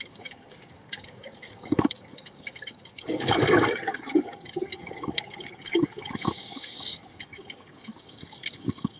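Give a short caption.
Scuba diver breathing underwater through a regulator: a short hiss of air on each inhale.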